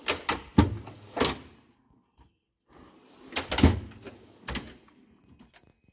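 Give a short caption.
Steel drawers of a Mac Tools MB1084DT tool chest being slid open and pushed shut several times, each closing with a solid clunk.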